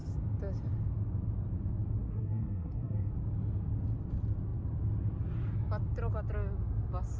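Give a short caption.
Steady low rumble of road and engine noise inside a moving vehicle's cabin.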